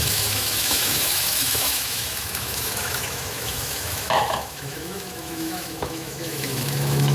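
Food sizzling in a frying pan as it is stirred, with a sharp knock of the utensil against the pan about four and a half seconds in; the sizzle is quieter after the knock.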